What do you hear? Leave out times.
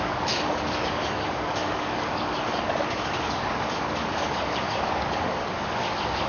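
Young raccoon kits chirping and chittering softly.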